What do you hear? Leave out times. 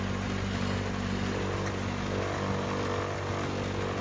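Lightweight concrete wall panel extruder running steadily as it extrudes a panel: a steady engine drone over the machine's mechanical rattle.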